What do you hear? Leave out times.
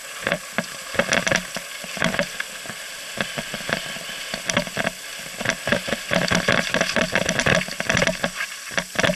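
Mountain bike rattling and clattering down a rough gravel and dirt trail: rapid knocks and clicks from the bike over bumps.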